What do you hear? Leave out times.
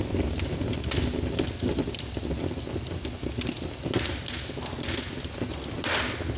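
Wood fire crackling in a fireplace: irregular sharp pops over a steady low rumble of the flames.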